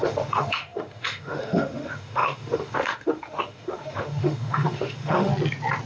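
Close-miked eating sounds: wet chewing and lip smacks in quick, irregular clicks as rice and pork are eaten by hand, over a steady low hum.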